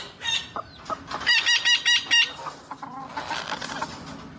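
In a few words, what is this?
parakeet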